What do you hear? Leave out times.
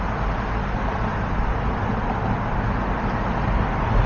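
Steady road noise of a car driving on a city street: low engine and tyre rumble.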